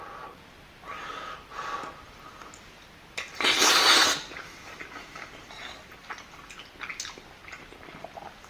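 Close-miked mouth sounds of a man eating creamy penne with peas in béchamel: soft, wet chewing with small clicks, and one louder hissing mouth noise about three and a half seconds in.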